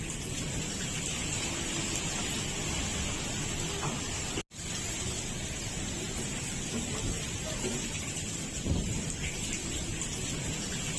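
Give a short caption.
Heavy rain falling in a steady hiss, with wind.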